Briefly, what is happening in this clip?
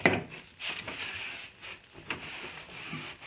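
A cloth rag rubbing over the wooden side of a cabinet, wiping off freshly brushed-on dark walnut stain.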